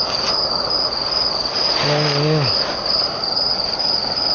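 A cricket chirping in an even, repeating pulse on one high note. About two seconds in, a man makes a short hum-like vocal sound that falls in pitch at the end.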